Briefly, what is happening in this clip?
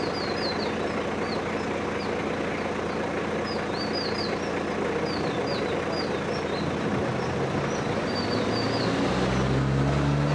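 Vehicle engine idling steadily, with short high chirps scattered throughout.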